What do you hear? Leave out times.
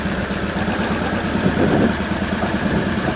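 Motorcycle engine idling steadily at a low level.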